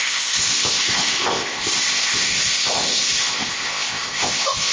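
Steam hissing loudly from a two-cylinder steam towing winch as it runs. The hiss thins out briefly every second or two.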